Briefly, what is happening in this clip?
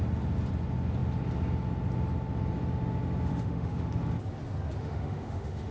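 A vehicle engine running steadily with a deep, even hum.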